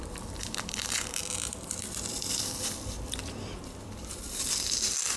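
Dried fish being torn apart and its skin peeled off by hand close to the microphone: dry crackling and crunching, busiest from about half a second in and again in a louder spell near the end.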